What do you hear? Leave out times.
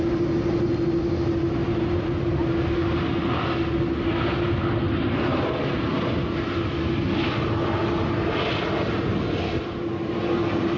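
Boeing 737-800's CFM56-7B turbofan engines during landing.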